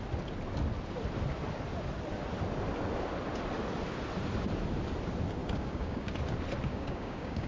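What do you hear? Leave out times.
Wind buffeting the microphone over rough sea, with waves churning and surf breaking, a steady heavy rumble throughout.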